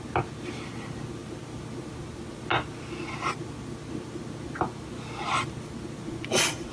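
Kitchen knife cutting a rope of potato gnocchi dough on a wooden cutting board. The blade taps sharply on the board three times, about two seconds apart, with a few softer swishes in between.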